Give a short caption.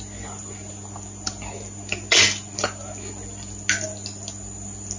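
Close-up wet mouth sounds of someone eating soft durian flesh with her fingers: four short smacks and slurps.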